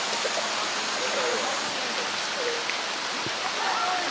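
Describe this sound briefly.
Heavy rain falling on the water of a pool, a steady even hiss, with faint voices murmuring underneath.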